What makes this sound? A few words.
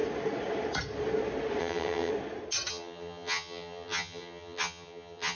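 hammer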